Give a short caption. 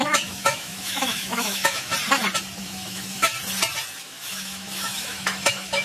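Electric arc welding on a steel tube frame: the arc crackles and sizzles in irregular spurts, with a steady hum underneath.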